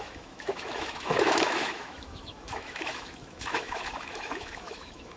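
Splashing in shallow muddy water as a wading man sweeps a pole through it and reaches in by hand: about five separate splashes a second or so apart, the loudest at the start and about one and a half seconds in.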